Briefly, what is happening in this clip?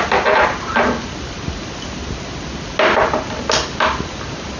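Candle jars being set down and shifted on a mirrored metal tray: a series of light clinks and taps.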